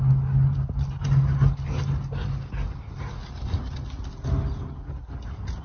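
American bulldog sniffing and stepping through dry fallen leaves on grass: faint scattered rustles and crunches, over a low steady hum that weakens after about two seconds.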